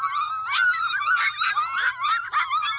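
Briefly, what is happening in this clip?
A litter of penned puppies whining and yipping all at once, many high-pitched cries overlapping in a continuous chorus.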